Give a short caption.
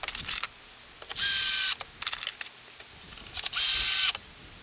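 Cordless drill-driver driving screws into plywood, in six short bursts of motor whine with pauses between.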